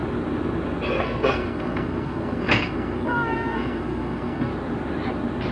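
Steady low hum of a window air conditioner, with a sharp click about two and a half seconds in and a short, high mewing call falling slightly in pitch about a second later.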